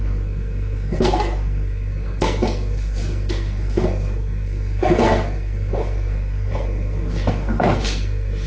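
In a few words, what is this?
clicks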